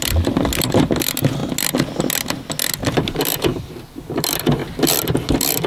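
Socket ratchet wrench clicking in quick runs as it undoes a bolt on a car's interior trim, with a short pause about four seconds in.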